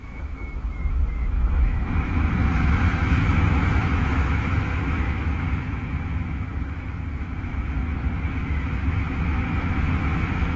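Wind rushing over an action camera's microphone in paraglider flight: a steady low rumble with airy hiss that grows louder about one and a half seconds in.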